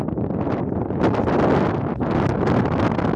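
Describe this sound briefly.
Wind buffeting the microphone.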